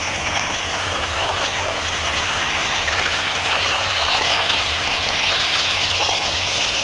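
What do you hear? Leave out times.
Shallow river running over stones and gravel: a steady rush of flowing water with a fine patter of small splashes.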